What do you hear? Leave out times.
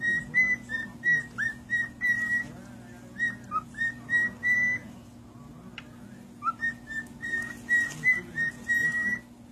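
Parrot whistling in phrases of quick, repeated short notes, each a brief upward slide.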